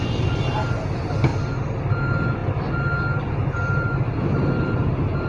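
Vehicle reversing alarm beeping steadily, a short single-pitch beep a little more than once a second, over a low steady rumble. One sharp tap comes just before one and a half seconds in.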